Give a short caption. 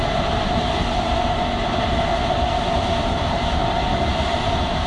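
British Rail Class 315 electric multiple unit running at speed, heard from inside the front carriage: a steady rumble of wheels on rail with a steady whine running underneath.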